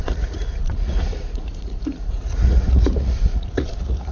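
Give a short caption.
Lake water lapping against the side of a boat, with wind rumbling on the microphone and a few sharp clicks scattered through.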